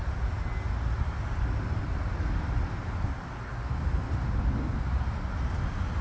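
Steady outdoor rumble of road traffic mixed with the distant engines of a small jet running as it lines up on the runway for takeoff.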